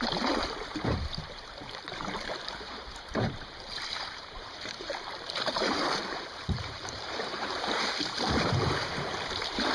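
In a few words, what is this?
kayak paddle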